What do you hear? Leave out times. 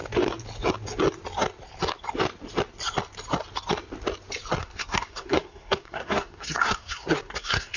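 Soft, powdery white ice being bitten and chewed close to the microphone.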